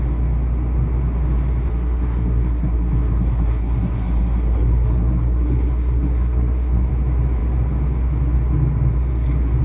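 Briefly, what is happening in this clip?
Steady low road and engine rumble of a moving car, heard from inside the cabin.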